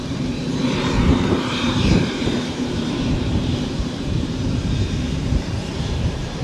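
Air Tractor AT-802F Fire Boss's PT6A turboprop engine running as the plane taxis: a steady propeller drone with a faint high turbine whine, swelling a little about half a second in.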